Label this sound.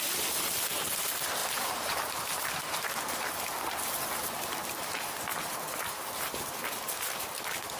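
footsteps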